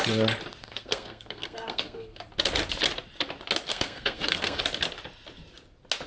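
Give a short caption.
Brown kraft paper shopping bag rustling and crinkling as it is held open and rummaged through, a rapid, uneven run of papery crackles.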